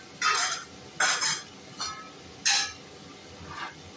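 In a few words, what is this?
kitchen dishes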